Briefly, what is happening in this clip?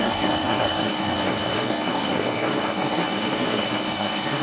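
A 180-type EPE foam sheet extrusion line running: a steady, even machine hiss and hum with several constant high whining tones on top, unchanging throughout.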